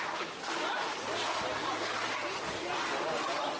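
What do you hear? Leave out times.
Indistinct voices with no clear words, among scattered short outdoor noises.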